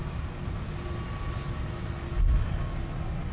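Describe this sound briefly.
Guzzler Classic vacuum truck running steadily as its body is hydraulically raised for a high dump, with faint tones that drift slowly lower in pitch.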